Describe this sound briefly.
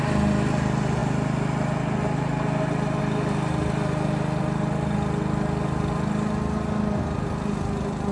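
Duricut 820 walk-behind lawn mower's 159cc single-cylinder four-stroke petrol engine running steadily while cutting grass, slowly growing fainter as the mower is pushed away.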